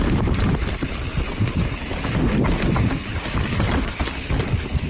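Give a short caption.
Mountain bike descending a dirt trail at speed: wind buffeting the microphone over tyre rumble, with frequent short knocks and rattles from the bike over bumps and roots.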